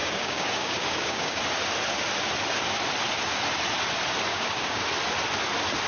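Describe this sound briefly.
River water rushing over a small waterfall and rocky rapids.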